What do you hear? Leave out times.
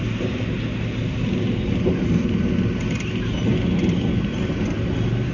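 Steady low rumble of a car driving slowly in traffic, heard from inside the car.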